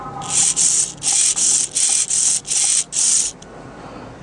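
A Futaba servo's small motor and plastic gear train, with the case open, whirring in a quick run of about seven short bursts as the servo is driven back and forth to test the freshly replaced gear. A brief steady whine comes right at the start.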